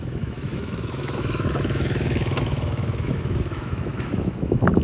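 A motor vehicle's engine running with a fast, even pulse, growing louder over the first two seconds, with a few sharp knocks near the end.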